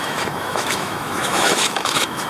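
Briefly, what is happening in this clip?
Plastic sheeting, paper and cardboard crinkling and rustling as a gloved hand digs through dumpster trash.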